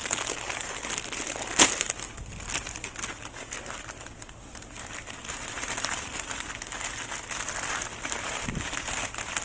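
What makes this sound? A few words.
potato chips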